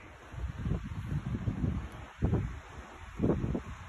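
Wind buffeting a phone microphone: an uneven low rumble in gusts, with two stronger gusts in the second half.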